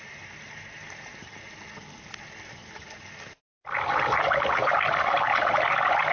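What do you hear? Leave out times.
Bialetti Mukka Express stovetop pot brewing: coffee is forced up through the central column under steam pressure and bubbles and sputters into the upper chamber. A moderate hissing bubble comes first.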